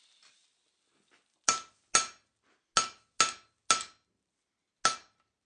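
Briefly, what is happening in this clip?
Hand hammer striking red-hot steel on an anvil.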